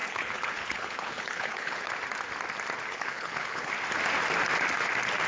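Concert audience applauding, a dense patter of many hands clapping that swells louder about four seconds in, picked up on a phone's microphone.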